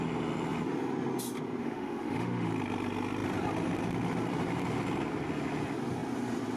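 Mercedes-Benz Unimog's diesel engine running steadily under load as the truck drives over an uneven dirt track. The engine note rises about two seconds in, and there is one brief knock a little before that.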